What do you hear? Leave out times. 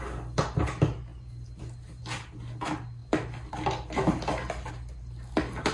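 A cat digging into a cardboard box, its paws and head scraping and rustling against the cardboard and the packing inside in irregular bursts.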